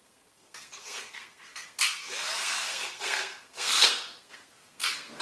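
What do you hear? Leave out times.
Cordless drill spinning a wire brush inside the hosel of an iron club head, scouring out residue and oxidation. It runs in several short bursts.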